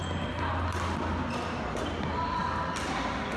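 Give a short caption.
Badminton rackets hitting a shuttlecock during a doubles rally.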